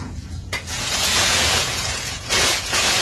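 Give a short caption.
Clear plastic bag crinkling and rustling as it is pulled off a pair of steel coil springs.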